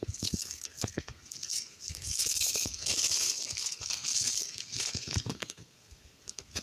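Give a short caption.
Close, dry rustling and crackling with scattered sharp clicks.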